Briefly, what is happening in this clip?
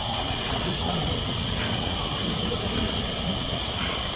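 Steady, high-pitched drone of a forest insect chorus, unbroken and even in level.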